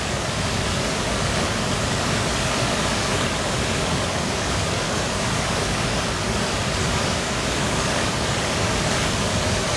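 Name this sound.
noise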